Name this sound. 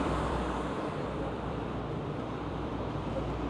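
traffic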